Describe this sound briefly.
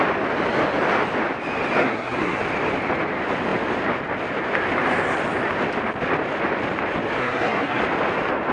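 Steady wind buffeting the microphone of a mountain biker's camera while riding fast on a gravel road, mixed with the rumble of tyres on gravel.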